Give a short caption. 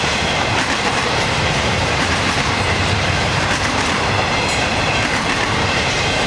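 A long intermodal freight train's container-laden well cars roll past close by, with a loud, steady noise of wheels on rails that does not let up.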